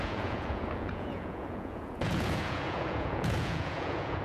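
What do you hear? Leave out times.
Daytime fireworks barrage.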